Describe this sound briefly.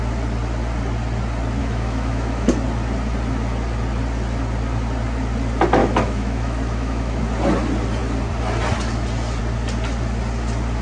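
A one-handed bar clamp set down and handled on a curved plywood panel.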